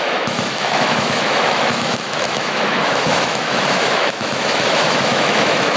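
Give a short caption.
Many machine guns firing at once from a firing line, a dense, unbroken barrage of automatic fire with shots overlapping continuously and no pauses.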